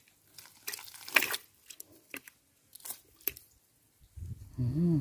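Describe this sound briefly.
Scattered crunches and clicks of a cast net and its catch of small fish and snails being handled and sorted by hand.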